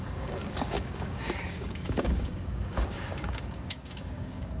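Scattered clicks, knocks and rustles of someone shifting about in a cramped attic and handling the camera, over a steady low rumble.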